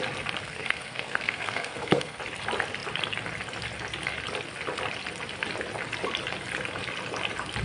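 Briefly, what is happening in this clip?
Corn ribs (quartered sweet corn cobs) frying in hot oil in a non-stick pan: a steady, dense sizzle with scattered small crackles. A few clicks come from a metal spatula turning the pieces. The corn was dried after washing, so it sizzles without popping or spattering.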